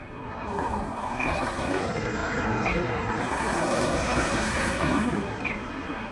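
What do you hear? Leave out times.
A road vehicle passing by.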